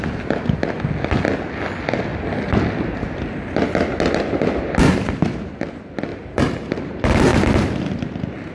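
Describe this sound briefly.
Aerial fireworks going off all around: a continual run of bangs and rapid crackles.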